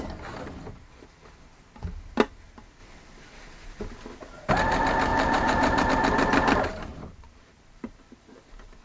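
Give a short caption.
Electric sewing machine stitching a seam at a steady, even speed in three runs.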